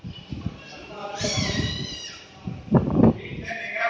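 Speech in a large hall, a voice amplified over a public-address system, with a brief higher-pitched voice about one and a half seconds in.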